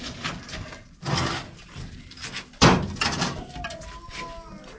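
Two heavy thuds about a second and a half apart, the second louder, then faint high calls near the end.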